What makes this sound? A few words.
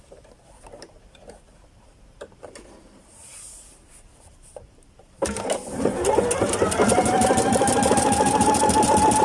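sewing machine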